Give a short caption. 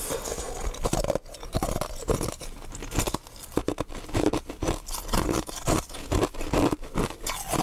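Close-miked crunching of pink basil-seed ice cubes being bitten and chewed: a dense, continuous run of sharp cracks and crunches.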